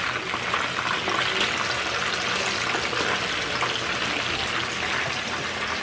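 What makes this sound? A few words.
frying food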